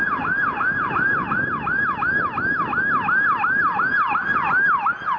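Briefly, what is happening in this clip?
Police car siren in yelp mode.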